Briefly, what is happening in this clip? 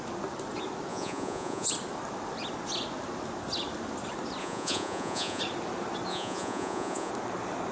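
Small songbirds chirping and tweeting in short, scattered calls, many overlapping throughout, over a steady low rush of background noise.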